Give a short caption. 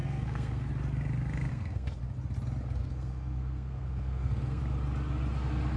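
An engine running steadily.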